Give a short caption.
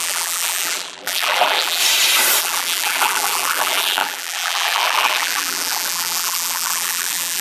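A CNC plasma cutter's torch cutting aluminum sheet: a loud, steady hiss of the arc and cutting air that cuts off and restarts several times as the torch moves between cuts.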